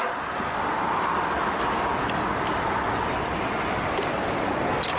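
Small plastic clicks and knocks from hands and a prying tool working a headlight's bulb socket and housing: one sharp click right at the start, a few faint ticks, and two or three quick clicks near the end, over steady background noise.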